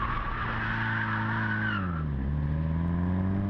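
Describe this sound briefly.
A car engine revving up and dropping back again and again under the driver's throttle, with the tyres squealing in four long stretches as the car slides sideways through the corners of a drift run.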